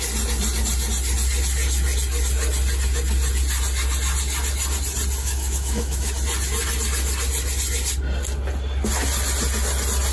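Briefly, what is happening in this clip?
Dye-soaked cloth pad rubbing over a spruce acoustic guitar top, a continuous scrubbing.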